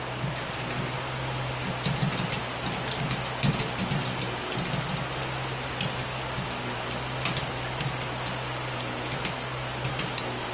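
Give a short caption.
Keystrokes on a FrogPad one-handed keyboard: irregular runs of quick key clicks in bursts, with short pauses between them. A steady low hum runs underneath.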